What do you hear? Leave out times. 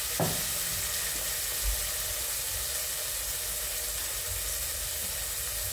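Food sizzling in a stainless-steel pot on a gas burner.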